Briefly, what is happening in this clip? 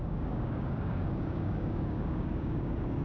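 Motorcycle riding along a city street: its engine running steadily under a constant rush of wind and road noise, with traffic around it.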